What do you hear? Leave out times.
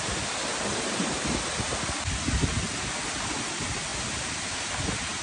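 Waterfall pouring down close up: a steady, loud rush of falling water and spray, with a few dull low thumps.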